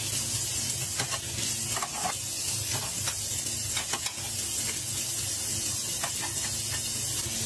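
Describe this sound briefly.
Kitchen tap running a steady stream of water into the sink while ceramic bowls are rinsed under it, with a few light clinks and knocks as the bowls are handled.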